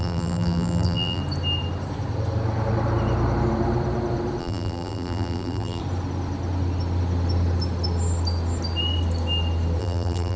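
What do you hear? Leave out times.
Outdoor ambience: a low, steady engine hum from a distant motor that shifts pitch a few times, under a continuous high insect trill, with a few short bird chirps scattered through.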